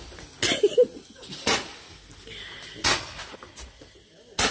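Roman candles firing: four sharp pops about a second and a half apart as the balls are shot out.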